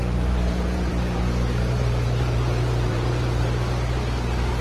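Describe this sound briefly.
Steady electrical hum with an even hiss from the fish room's running equipment, such as the aquarium pumps and filtration. There is no change in level throughout.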